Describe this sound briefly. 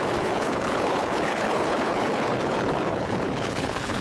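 Onboard sound of a Locost race car at speed on track, its Yamaha R1 inline-four motorcycle engine running under heavy wind noise on the camera microphone. The sound is loud and steady.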